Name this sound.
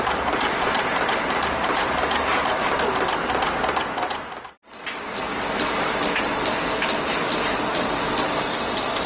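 clock motor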